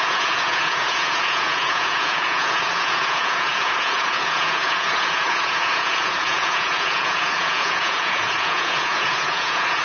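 A large audience applauding steadily: many hands clapping together in a dense, even patter.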